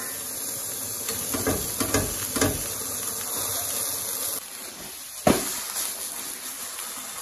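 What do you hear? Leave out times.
Egg and tomato frittata sizzling steadily in a non-stick frying pan, with a few knocks and clatters as the pan is handled.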